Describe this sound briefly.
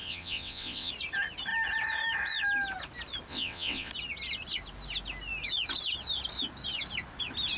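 A mixed brood of young chickens (dwarf Cochin, millefleur, silkie, Brahma and Italian) peeping constantly in short, high, falling notes.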